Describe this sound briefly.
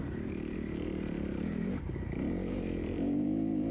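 Kawasaki 250F four-stroke single-cylinder motocross engine, ridden hard round the track. It revs up and drops back over and over.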